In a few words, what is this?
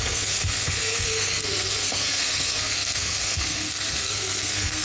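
frying pan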